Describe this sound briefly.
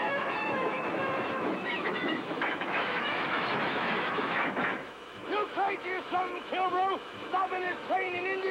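Steam locomotive under way, its exhaust chuffing in a fast, steady rhythm.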